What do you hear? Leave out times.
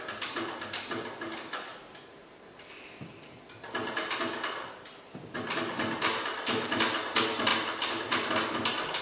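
Trumpet played with extended technique.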